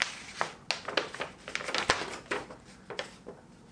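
Sheets of paper rustling and crinkling as they are handled and drawn out of a mailing envelope: a quick, irregular run of crackles that dies down after about three seconds.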